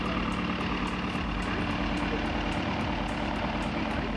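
Titan Tornado light aircraft's engine idling steadily, close by.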